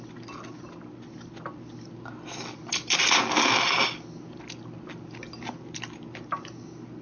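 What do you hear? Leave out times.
A person eating chilled brown-rice somen noodles with chopsticks.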